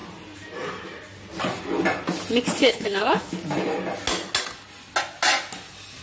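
Metal spoon stirring and scraping chunks of goat tripe with onions in a metal cooking pan, with a run of sharp clinks of spoon on pan near the end.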